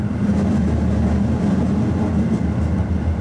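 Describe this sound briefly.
JR Nara Line electric train running along the track, heard from inside the train.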